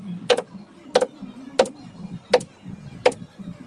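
Pneumatic staple gun fed by an air compressor, firing six sharp shots at an even pace of about one every 0.7 s.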